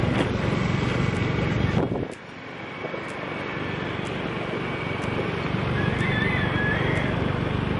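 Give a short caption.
Steady noise of riding on a motor scooter: the engine running, with wind rushing over the microphone.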